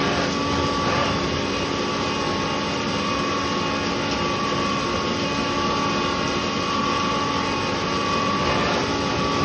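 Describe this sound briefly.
A DIY CNC milling machine's spindle cutting a metal part on its rotary fourth axis under flood coolant: a steady whine over a constant hiss of spraying coolant.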